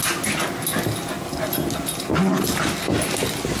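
Puppy making several short vocal sounds while play-fighting; the loudest comes about two and a half seconds in, with two more near the end.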